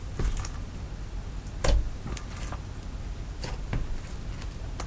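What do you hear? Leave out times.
Clear slime mixed with crushed eyeshadow powder being kneaded and stretched by hand, giving faint, irregular sticky clicks and pops, a few of them louder.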